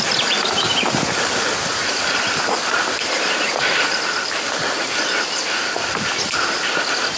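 Scattered footsteps and small knocks on rocks and dry brush, over a steady high-pitched chirring of insects.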